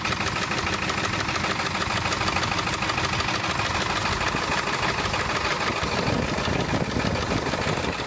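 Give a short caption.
Ford 7.3 Power Stroke V8 turbo diesel, just started cold, running with its valve cover off in a loud, steady, fast clatter. It is running rough: several injectors are sticking, and cylinders 2, 4 and 8 did nothing in the buzz test.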